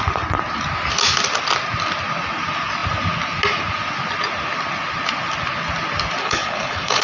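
Plastic 3x3 Rubik's cube being turned by hand: irregular clicks and clacks of the layers snapping round, a few sharper than the rest, over a faint steady hum.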